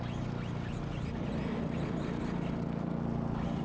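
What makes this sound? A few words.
lawn mower engine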